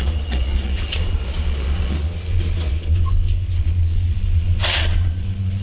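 Schindler 5400AP elevator car travelling down. A continuous low rumble, with a steady hum setting in about halfway, and one short burst of noise near the end.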